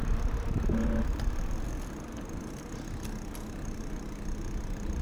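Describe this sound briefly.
City street ambience heard from a moving bicycle, with car traffic passing now and then.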